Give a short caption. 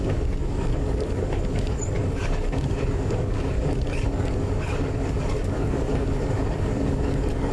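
Electric interurban railcar North Shore Line 749 running at steady speed, heard from inside the car. Wheels on the rails give a continuous rumble, with a constant hum over it.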